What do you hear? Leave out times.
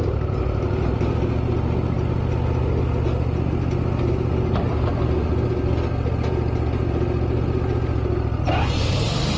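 Wood-Mizer LT40 portable band sawmill running, its engine driving the band blade through a cherry cant.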